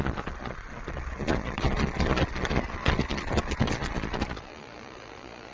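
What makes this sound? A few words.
wind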